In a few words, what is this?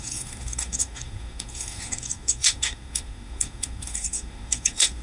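scissors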